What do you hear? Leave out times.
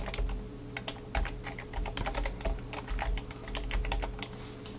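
Typing on a computer keyboard.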